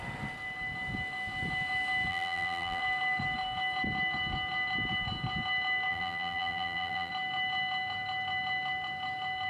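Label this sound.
level crossing bell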